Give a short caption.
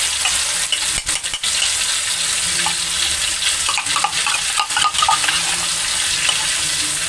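Metal spatula clicking and scraping in a wok of hot oil.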